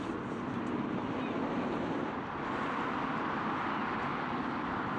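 Steady rush of road traffic, cars' tyres on the road, swelling louder about two seconds in.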